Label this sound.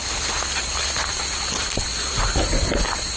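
footsteps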